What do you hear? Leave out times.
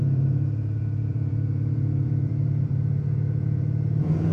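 Twin-turbocharged 5.0 Coyote V8 of a 2017 Mustang running steadily on a chassis dyno.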